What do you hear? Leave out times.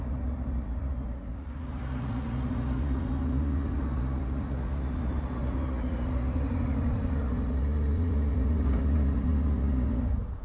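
Supercharged four-cylinder engine of a 1991 Subaru Sambar Dias II kei van running as the van drives and pulls up, its pitch rising and falling with the throttle.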